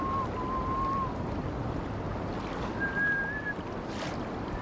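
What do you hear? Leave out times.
Fast river current rushing steadily over a shallow riffle.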